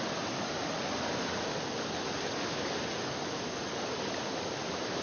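Fast-flowing river water rushing steadily past the bank, an even hiss of current with no pauses.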